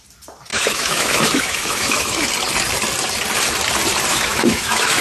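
Pug puppies scrambling in a plastic tub full of plastic balls: a busy, steady rattle and scrabble of paws and balls on plastic that starts suddenly about half a second in, with a couple of brief squeaks.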